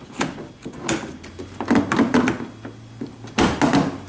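Sharp clicks and knocks of a chrome door handle being worked and slid back into the door of a 4th-gen Dodge Ram pickup, with the loudest pair of snaps near the end as it goes into place.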